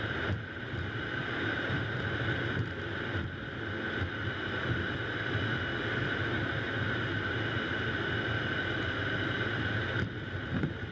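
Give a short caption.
Steady road and tyre noise with wind rush from a car driving along a city street, with a few light bumps.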